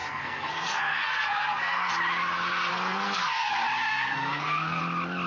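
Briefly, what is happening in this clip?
Drift car engines held at high revs while the tyres screech in a slide.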